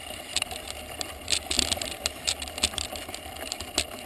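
Mountain bike climbing a loose gravel dirt track: knobby tyres crunching over stones with irregular clicks and rattles from the bike, over a steady low rumble.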